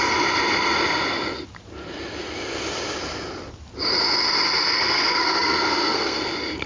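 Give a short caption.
A woman breathing slowly and audibly through a held yoga stretch.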